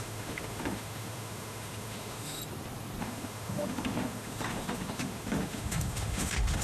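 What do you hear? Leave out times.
Footsteps and scattered knocks and rattles of an old wooden door and a loose board being handled, in two busy spells with a quieter stretch between.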